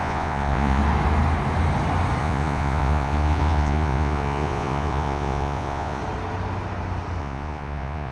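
Fire department aerial ladder truck's diesel engine rumbling as it pulls out and drives away. It is loudest a second or so in and fades toward the end, over the noise of road traffic.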